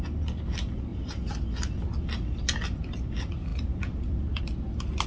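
A person chewing a mouthful of pot roast and vegetables, faint, with small irregular wet mouth clicks.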